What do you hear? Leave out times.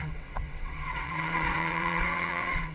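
Mazda MX-5 Miata's four-cylinder engine pulling hard through an autocross course, with tires squealing through the turns.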